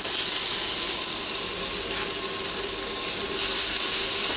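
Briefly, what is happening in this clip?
Diced root vegetables and bacon sizzling in hot oil in a frying pan, a steady hiss, with a few faint clicks as a utensil stirs them.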